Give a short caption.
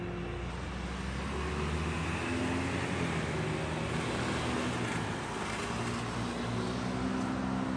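Road traffic.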